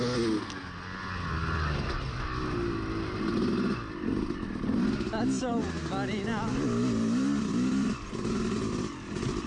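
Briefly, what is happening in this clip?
Yamaha 250 two-stroke dirt bike engine revving up and down as it is ridden along a trail.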